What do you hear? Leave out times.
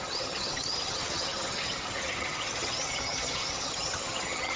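Woodland birdsong: many small birds singing and chirping.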